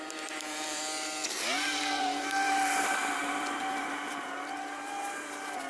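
An engine running at a steady pitch, which dips and climbs back up about one and a half seconds in. A few sharp clicks come near the start.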